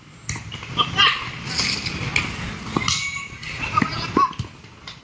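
Scattered short shouts and calls from football players on the pitch, with a few sharp knocks, the loudest about three seconds in.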